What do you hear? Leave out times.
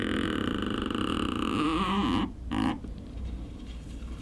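Stretch-release battery adhesive pull tab being pulled out from under a smartphone battery, creaking and buzzing as it stretches: a brief creak.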